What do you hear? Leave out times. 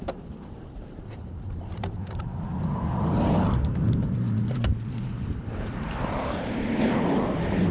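Cars passing on the adjacent two-lane highway: two swells of tyre and engine noise.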